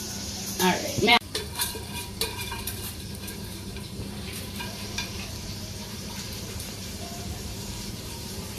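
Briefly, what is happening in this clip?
Washed rice being tipped from a metal pot into a pot of boiling coconut-milk liquid.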